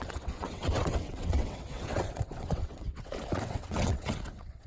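Rustling of a woven sack with irregular knocks and slaps as freshly caught fish are handled and laid out on it; the louder knocks come about a second apart.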